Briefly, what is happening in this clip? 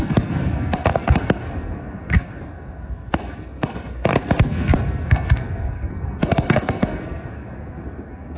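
Aerial fireworks bursting: an irregular run of sharp bangs, some coming in quick clusters, over a low rumble.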